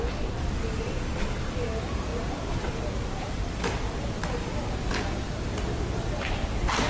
Agion Pateron, Corfu, Greece - Agion Pateron Square - Πλατεία Αγίων Πατέρων
People talking in the background.